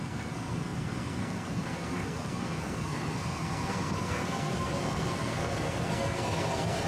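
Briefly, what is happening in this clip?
Metre-gauge 2-10-2T steam tank locomotive 99 7238-1 and its coaches running through a station, growing steadily louder as the train draws closer.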